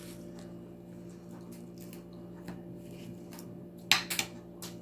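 Chewing of crispy bagnet (deep-fried pork belly), mostly quiet, with a few sharp crunches about four seconds in. A steady low hum runs underneath.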